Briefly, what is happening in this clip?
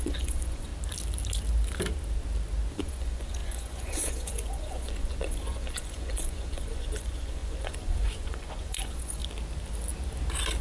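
Close-miked eating sounds: chewing and biting of oven-roasted chicken, with scattered wet clicks and crunches over a faint low hum.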